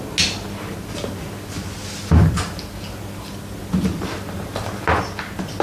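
A cardboard smartphone box being handled and opened: scattered taps, scrapes and knocks, the loudest a dull thump about two seconds in.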